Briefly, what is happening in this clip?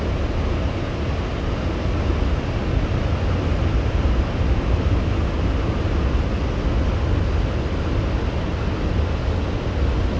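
Victoria Falls' water plunging into the gorge: a steady, unbroken rush of noise with a deep low rumble underneath.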